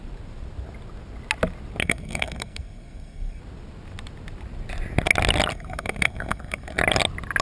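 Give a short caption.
Muffled sound of water around an underwater camera: mostly quiet with scattered sharp clicks.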